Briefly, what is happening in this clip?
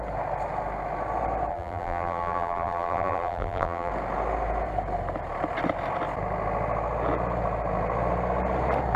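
GAZ-66 truck's engine running steadily as the truck crawls through mud, with small changes in engine pitch as it works along the track.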